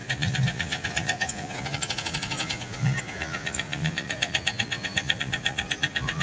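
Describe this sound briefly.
White storks bill-clattering: a faint, fast, even rattle of clicks that keeps going with short breaks.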